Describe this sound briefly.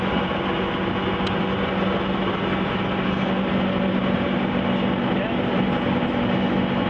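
River ferry's engine running steadily while under way, a constant low hum with no change in speed.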